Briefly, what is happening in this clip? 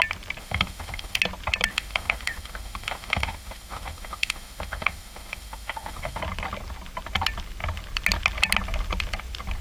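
Irregular sharp taps of raindrops hitting the camera and its microphone, some much louder than others, over light rain patter.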